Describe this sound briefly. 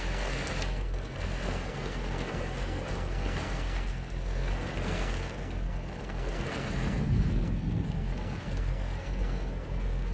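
Heavy rain drumming on a truck cab and its windows.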